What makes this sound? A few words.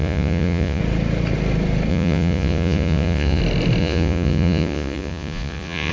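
jet ski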